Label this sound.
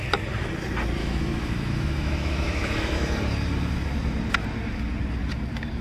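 vehicle engine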